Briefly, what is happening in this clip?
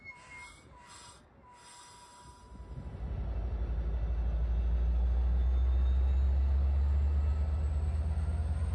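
Metra commuter train's diesel locomotive throttling up to pull out.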